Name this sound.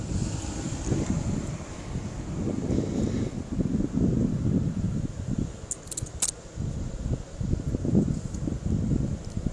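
traffic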